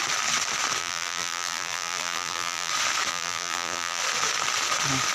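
Heavy rain coming down hard, a steady dense patter of drops striking the umbrella canopy overhead.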